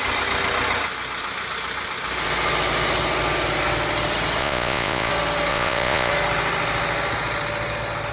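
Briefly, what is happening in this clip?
Ford County 754 timber tractor's diesel engine running while its hydraulic crane works a grapple.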